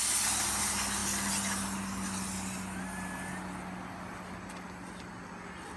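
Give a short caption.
Compressed air rushing through a high-velocity reverse spinning-ball dryer-vent cleaning tool.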